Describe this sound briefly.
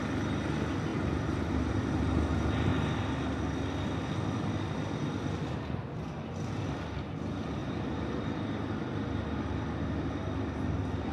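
Steady low rumble of city background noise, likely traffic and machinery, with a faint hum running through it.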